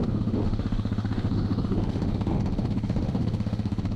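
Small engine of an ATV running at a steady idle, a low, rapidly pulsing drone.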